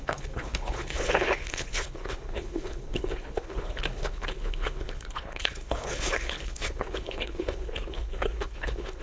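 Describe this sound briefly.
Close-miked eating: crunching bites into glazed fried chicken drumsticks and chewing, a dense run of irregular crackles and clicks.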